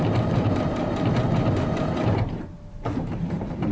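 Domestic sewing machine stitching a buttonhole stitch around a fabric appliqué, a steady rapid clatter of the needle. It stops briefly about two and a half seconds in, then runs again more quietly.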